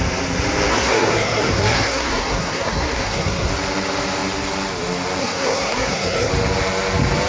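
DJI Matrice 300 RTK quadcopter in flight, its four propellers giving a steady multi-toned buzzing hum that dips briefly in pitch about five seconds in.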